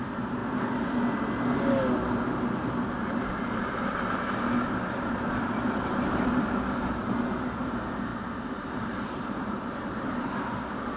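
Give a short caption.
Motorcycle engine running steadily at cruising speed, heard from on board over a low wind rumble.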